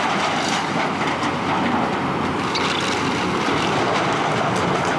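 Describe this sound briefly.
Large tracked excavator (Kobelco SK485) running steadily while its bucket tears into a wood-frame house, with repeated cracking, splintering and crashing of falling wood and debris over the engine.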